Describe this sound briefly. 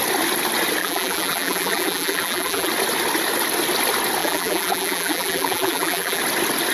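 Forest stream running: a steady, unbroken wash of flowing water.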